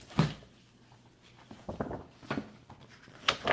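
A picture book being handled and its pages turned: a few separate sharp paper rustles and knocks, the loudest about three-quarters of half a second in and again about three and a half seconds in.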